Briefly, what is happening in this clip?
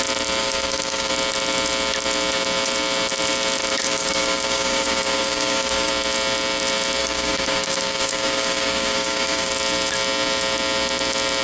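VLF natural-radio receiver audio: irregular crackling clicks of sferics, the radio static from distant lightning, over a steady buzz of power-line hum tones.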